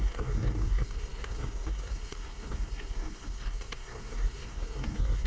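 Water sloshing and splashing against the hull of a small paddle craft under way, with sharp little splashes scattered through it. A steady low rumble of wind on the microphone runs underneath.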